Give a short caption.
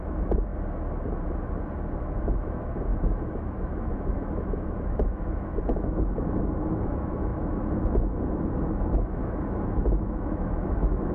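A car driving: a steady, loud, low engine and road rumble with no clear changes in pitch.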